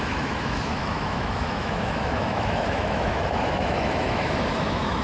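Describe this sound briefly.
A steady room hum with faint held tones.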